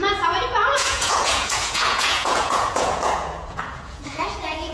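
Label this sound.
clapping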